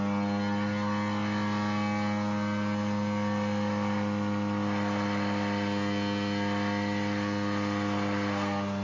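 Vibratory pile hammer driving a steel pile into the ground: a steady, loud mechanical hum that holds one pitch throughout.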